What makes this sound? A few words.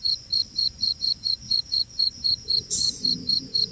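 cricket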